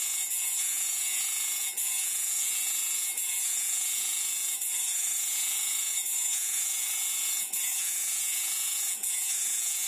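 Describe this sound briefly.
Electric bench grinder's abrasive wheel grinding the teeth of a sawmill band saw blade.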